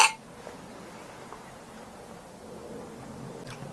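Two stemmed glasses of beer clinked together once in a toast, a short bright chink just after the start, then a few seconds of quiet room tone.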